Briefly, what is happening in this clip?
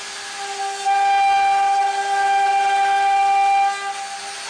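CNC router spindle whining at a steady high pitch as its bit carves curved grooves into a wooden board.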